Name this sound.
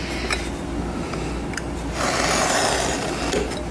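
knife cutting leather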